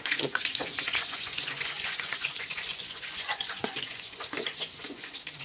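Fish steaks frying in hot oil in a nonstick pan, a steady sizzle crackling with many small pops, starting abruptly a moment in. A metal slotted spatula scrapes and clinks in the pan as it lifts the fried steaks out.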